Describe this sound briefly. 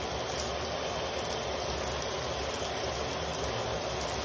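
Shower spray running steadily.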